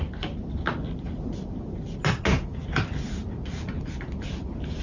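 Plastic interior trim panel on a Mercedes SL R230 being pressed and seated into place by hand: a few light clicks, then two loud knocks about two seconds in, a smaller one just after, and a sharp knock at the end.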